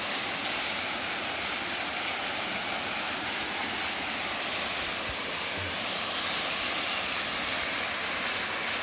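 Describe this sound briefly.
Small waterfall cascading over rock slabs into a pool.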